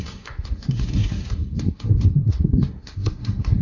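Footfalls, gear rattle and rifle handling of an airsoft player moving to cover, with a quick regular run of sharp clicks, about six a second, through the middle.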